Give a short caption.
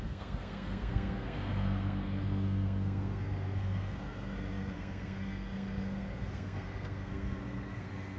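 A vehicle's steady engine drone with road noise.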